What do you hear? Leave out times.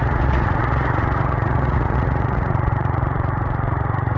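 Engine of the vehicle carrying the microphone running steadily on the move, under heavy wind rumble.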